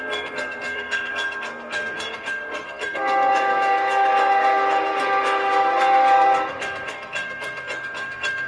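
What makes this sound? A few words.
freight train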